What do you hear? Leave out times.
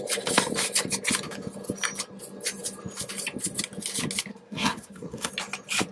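Bristles of a paintbrush scrubbing dust off a hard plastic clock case: an irregular scratchy rasping with many small clicks and taps.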